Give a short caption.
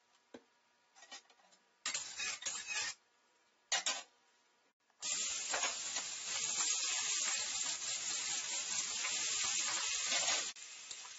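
Garlic and other aromatics frying in hot oil in a wok.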